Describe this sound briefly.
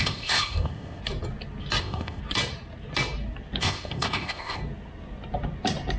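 Silicone spatula scraping batter off a stand mixer's wire whisk and stirring in a stainless steel bowl: about a dozen uneven clicks and knocks of the tool against the metal, with the mixer motor switched off.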